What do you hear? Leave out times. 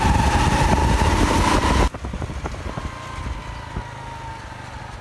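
Motorcycle engine running as the bike is ridden.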